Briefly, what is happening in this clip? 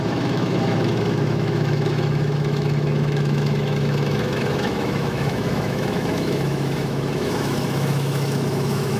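Engines of vintage military vehicles driving past in procession, a steady low engine hum that dips briefly now and then.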